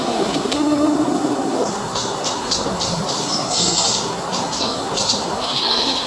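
A small songbird singing in the woods: a run of short, sharp high chirps beginning about one and a half seconds in, ending in a quick trill, over a faint outdoor hush.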